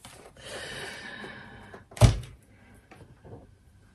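Soft rustle of tarot cards being handled, then a single thump about two seconds in as something, most likely a deck, is set down on the table, followed by a few faint ticks.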